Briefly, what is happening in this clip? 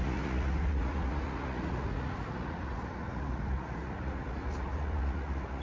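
Road traffic.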